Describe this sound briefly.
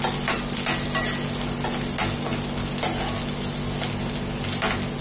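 Coconut, cashews and raisins frying in oil and ghee in a kadai, a steady sizzle.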